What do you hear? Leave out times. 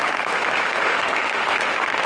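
Theatre audience applauding.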